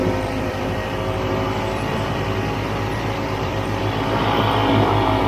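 Snowmobile engine running steadily while riding across a snow-covered frozen lake, heard from on board, rising somewhat about four and a half seconds in as the sled leans into a turn.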